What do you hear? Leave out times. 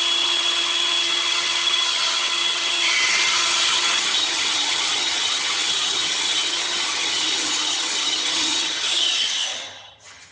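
Angle grinder carving into oak, running steadily.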